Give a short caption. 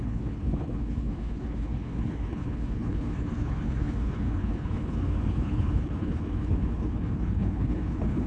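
Car driving on the road: a steady low road and engine rumble.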